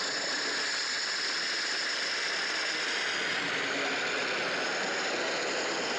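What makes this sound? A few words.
model crane motor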